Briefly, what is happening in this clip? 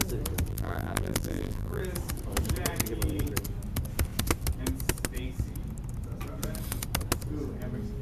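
Typing on a Chromebook keyboard: a fast, uneven run of key clicks that goes on throughout.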